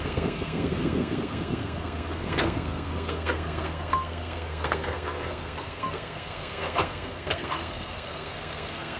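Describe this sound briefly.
Caterpillar 320C hydraulic excavator working: its diesel engine runs steadily under hydraulic load while the bucket digs into soil and brush.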